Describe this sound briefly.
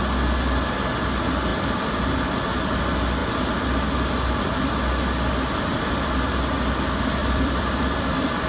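Laser engraving machine running as it engraves cherry wood: a steady whirring noise, with a low hum that cuts in and out irregularly.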